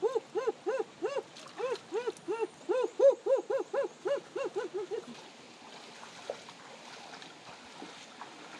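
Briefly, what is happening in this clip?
A frog calling close by.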